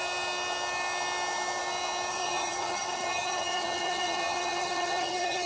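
Small electric air pump running steadily, a motor hum with the hiss of air, as it inflates an inflatable car mattress.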